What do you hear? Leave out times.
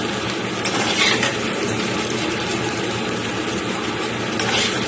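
Potato and bitter gourd curry sizzling steadily in a hot kadai while a flat metal spatula scrapes it out into a steel bowl, with three brief scrapes of the spatula against the metal.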